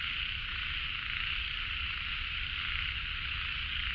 Traffic Sound, Environmental sounds, Birdsong, Frogs
Binaural recordings
Beitou District, 關渡防潮堤, 17 March 2014, 18:56